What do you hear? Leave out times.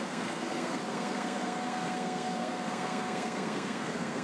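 Kohler 100 kW diesel generator set running at a steady speed.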